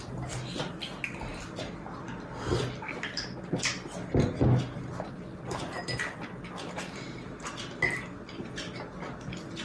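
Babies eating finger food: scattered small clicks, smacks and ticks of mouths and hands on food, with two low thumps close together about four seconds in.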